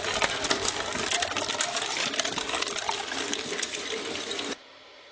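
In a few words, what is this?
shredder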